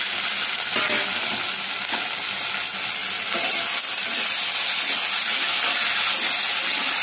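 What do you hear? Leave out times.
Freshwater snails in their shells tipped into a hot kadhai of fried onion and tomato.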